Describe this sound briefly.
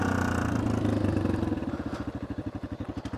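Motorcycle engine heard from the rider's seat while riding, its pitch rising and dropping in steps as it accelerates and shifts.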